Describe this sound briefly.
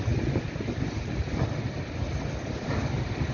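Freight train flat and container wagons rolling past on the track: a steady rumble of wheels on rail.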